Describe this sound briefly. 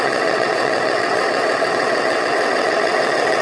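Radio-controlled model bulldozer running, with a steady mechanical whine from its drive.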